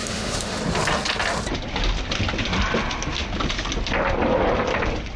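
Wet cast net emptied onto a fiberglass boat deck, and the small baitfish from it flapping on the deck in a dense, irregular patter of taps.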